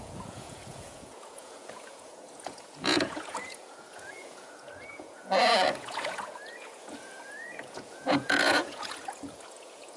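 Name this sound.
rowing boat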